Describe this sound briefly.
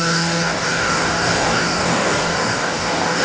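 Bixler 2 RC plane's electric motor and propeller running with a steady hum, heard from a camera on the airframe.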